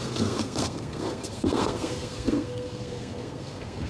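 Handling noise as a boxed power inverter is lifted out of its cardboard box and turned over: cardboard rustling and scraping with a few knocks, the loudest a sharp knock about one and a half seconds in.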